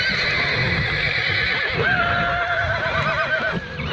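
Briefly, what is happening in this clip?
Wind buffeting the microphone.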